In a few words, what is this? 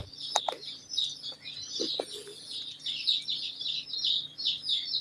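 birds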